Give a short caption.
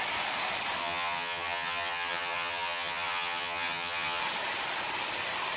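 Sawmill machinery running with a steady mechanical noise, changing abruptly in character a few times.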